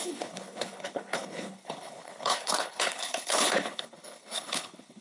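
Cardboard Funko Pop box being opened and its clear plastic insert slid out: a string of rustles, crinkles and scrapes of cardboard and plastic, the loudest a little past halfway.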